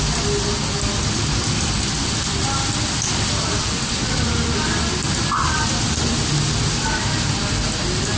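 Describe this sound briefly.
Breaded aloo chicken cutlets sizzling as they shallow-fry in hot oil, with scattered crackles.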